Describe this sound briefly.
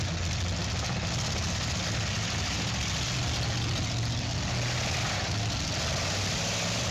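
Engines of several full-size demolition derby cars running hard and revving, their pitch climbing several times as the cars drive and push against each other, over constant loud outdoor noise.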